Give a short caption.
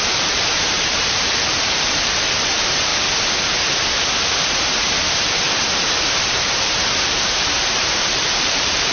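White noise: a steady, loud, unchanging hiss spread evenly across all pitches, sounding brightest in the treble.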